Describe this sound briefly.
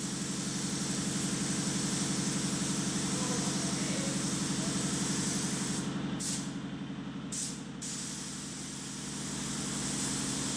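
Compressed-air paint spray gun hissing as it sprays.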